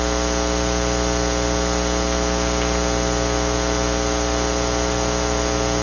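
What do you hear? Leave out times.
A steady electrical hum with a buzz of many overtones, unchanging in pitch and level throughout.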